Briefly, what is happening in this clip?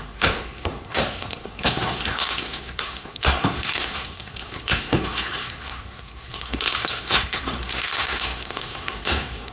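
Hands kneading and squeezing clear slime loaded with glitter and sequins, making sticky clicks and pops.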